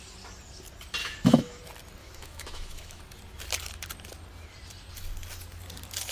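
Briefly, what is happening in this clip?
A kitchen knife peeling onions: scattered light cuts and scrapes at the papery skins, with faint birdsong in the quieter stretches.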